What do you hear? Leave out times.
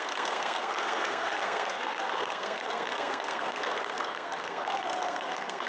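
Audience applauding steadily, with a few shouts and voices rising from the crowd.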